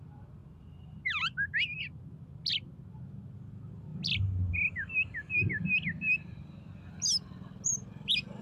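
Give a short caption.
Oriental magpie-robin (kacer) singing: a varied string of short, sharp whistled notes and quick falling sweeps, with a couple of rapid runs of repeated notes. A faint low hum sits underneath.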